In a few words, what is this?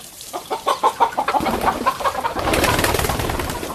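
chicken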